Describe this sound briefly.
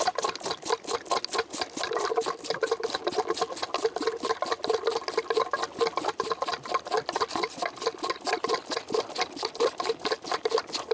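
French Alpine kid goat sucking milk from a rubber bottle nipple, heard right at the bottle.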